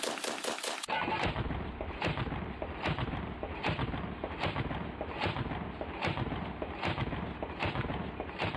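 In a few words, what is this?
shotgun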